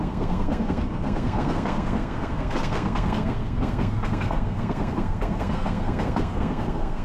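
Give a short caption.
Narrow-gauge passenger train rolling along the track with a steady rumble and clatter of wheels on rail.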